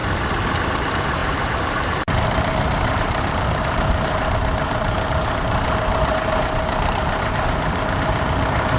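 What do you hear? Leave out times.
Vintage Massey Ferguson tractor engine running steadily while pulling a plough.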